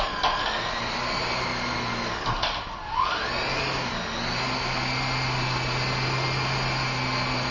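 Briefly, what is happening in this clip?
Blade CX2 coaxial electric RC helicopter's motors whining and rotors whirring steadily.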